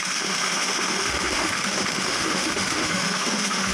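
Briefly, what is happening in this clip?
Backed-up water from a clogged 2-inch kitchen drain line gushing out of an opened pipe joint and splashing onto the dirt floor, as the blockage's pressure is let off. A few knocks come first.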